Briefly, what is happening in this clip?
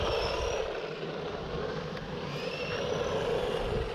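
Brushed electric motor of a 1/12-scale Laegendary Tornado RC truck whining under throttle, its pitch rising and falling as it speeds up and slows.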